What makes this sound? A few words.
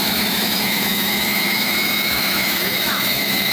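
drone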